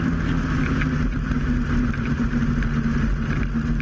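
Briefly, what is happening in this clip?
Snowmobile engine running at a steady cruising speed as the sled travels over snow, a constant drone with no clear changes in pitch or level.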